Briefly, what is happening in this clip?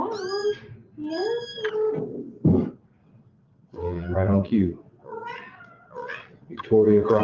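A cat meowing several times.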